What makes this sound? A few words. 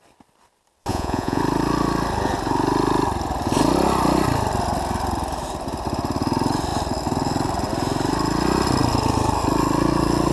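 motorcycle engine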